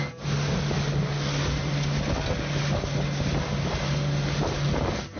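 Suzuki outboard motor running at cruising speed with a steady low drone, over the rush of water and wind buffeting the microphone. The sound drops out briefly about half a second in and again near the end.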